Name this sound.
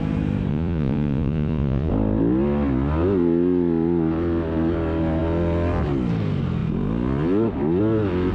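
dirt bike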